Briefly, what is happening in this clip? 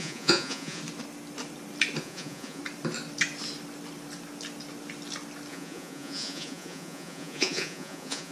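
Metal spoons clinking now and then against bowls and plates during a meal: a few scattered clinks over a steady low hum.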